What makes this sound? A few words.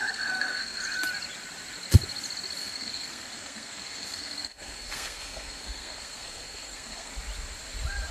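chopping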